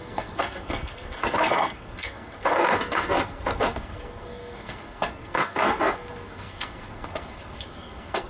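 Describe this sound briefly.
Metal rails and wooden frame of a homemade chainsaw-mill rig being handled and fixed in place.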